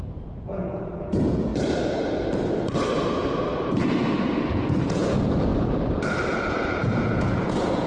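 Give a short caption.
Pickleball rally.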